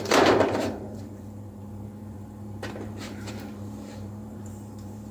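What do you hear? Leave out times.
Steady low hum of a biosafety cabinet's blower.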